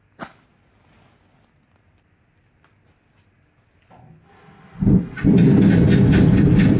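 Gas forge burner being lit: a click, then gas hissing, catching about a second later with a loud crackling roar for about two seconds before dropping back to a quieter hiss near the end.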